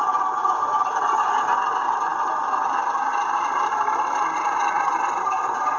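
O gauge model BR diesel shunter running slowly with its sound-fitted engine at a steady beat as it moves a short rake of wagons.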